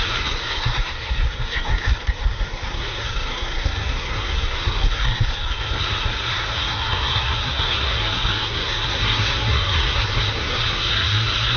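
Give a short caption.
Cadet racing kart engine running on a race lap.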